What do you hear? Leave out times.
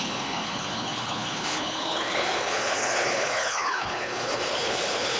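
Electric miter saw running and cutting a piece of PVC trim.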